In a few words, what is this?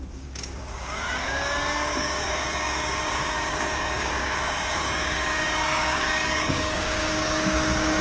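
heat gun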